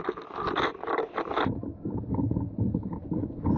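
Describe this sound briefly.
Paintball game.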